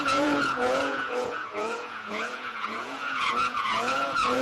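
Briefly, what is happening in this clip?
BMW E46 coupe drifting in circles: the rear tyres squeal steadily under wheelspin while the engine revs rise and fall rapidly, again and again, with the driver working the throttle.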